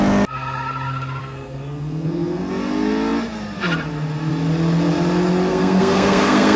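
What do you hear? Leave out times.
Honda Civic's four-cylinder engine accelerating hard, its note climbing steadily, heard first from inside the cabin. After a cut it is heard from the street as the car comes up the road.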